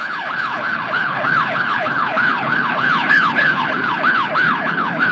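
Emergency vehicle siren sounding in quick, repeated falling sweeps, about three a second.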